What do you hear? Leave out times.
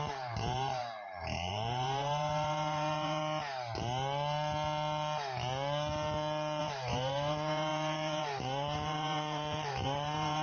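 Two-stroke chainsaw ripping a log lengthwise into boards.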